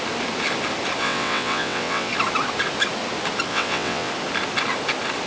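Budgerigars chattering softly in an aviary: many short, quick chirps and clicks, starting about half a second in, over a steady faint hiss.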